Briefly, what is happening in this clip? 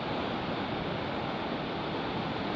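Ocean surf breaking and washing among rocks on a rocky shore, a steady rushing with no single wave standing out. It sounds dull and muffled at the top end, through tape put over the microphone against the wind.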